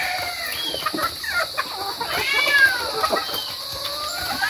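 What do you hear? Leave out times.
Chickens clucking and calling over and over while they feed, with a few sharp taps of beaks pecking into halved coconuts.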